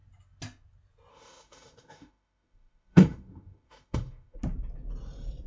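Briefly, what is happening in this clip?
Handling noises at a desk: a few sharp knocks with rustling between them.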